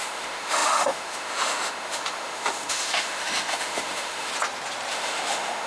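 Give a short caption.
Needle and thread being worked through the folded paper sections of a book and pulled taut around its sewing cords, with paper rustling: soft, irregular rasps, swishes and small ticks.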